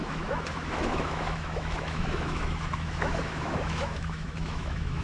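Beach ambience of wind and gentle water at the shore over a steady low hum, with faint scattered crunches.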